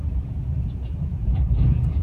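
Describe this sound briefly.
Low road rumble inside a car's cabin as it is towed behind a recovery truck, broken by several short clunks and rattles.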